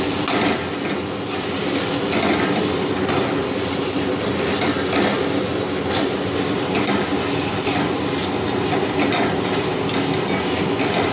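Pumpkin cubes sizzling in hot oil in a metal kadai while a metal spatula stirs them, scraping the pan about once a second. The ground spices have just been added and are being fried with the pumpkin.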